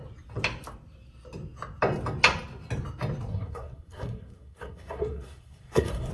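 Brake caliper loaded with new pads being worked by hand over a drilled and slotted rotor: repeated short knocks, clicks and scrapes of pads and caliper against the rotor, loudest near the end. The rotor is thicker than stock, so the caliper is a tight fit with just enough clearance.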